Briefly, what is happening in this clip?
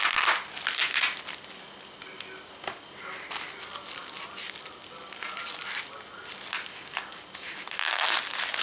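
Household tape being peeled off a bubble-wrap pouch, with the plastic bubble wrap crinkling and crackling as it is handled. It comes in irregular bursts.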